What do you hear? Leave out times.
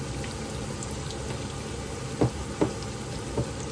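Oil sizzling steadily around breaded Korean corn dogs on skewers shallow-frying in a pan.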